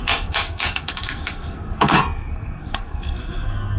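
Cooked crab shell being cracked open: a quick run of sharp cracks, about three a second, then one louder crack about two seconds in. A small bird sings in the background.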